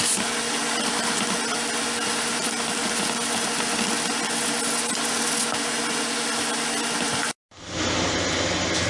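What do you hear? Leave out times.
Steady background hum and hiss with a few light taps.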